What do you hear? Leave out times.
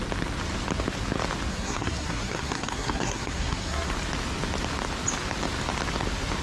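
Heavy rain falling on an umbrella overhead: a dense, steady patter of drops.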